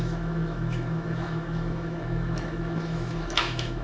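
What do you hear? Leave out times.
Steady electrical hum from the recording.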